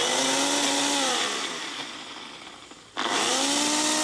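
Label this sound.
blender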